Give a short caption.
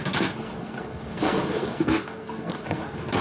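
Silicone chair caster wheels being handled and fitted to a chair base: scattered clicks and knocks.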